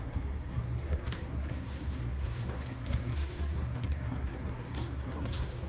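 Golden retriever chewing popcorn with its mouth open: irregular small crunches and clicks, a few sharper ones about one and a half seconds in and near the end.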